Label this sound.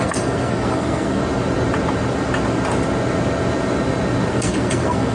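USB plug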